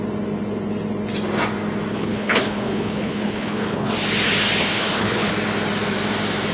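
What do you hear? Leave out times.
Kitchen blowtorch being relit after its flame went out.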